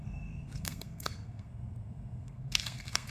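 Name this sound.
plastic wrapper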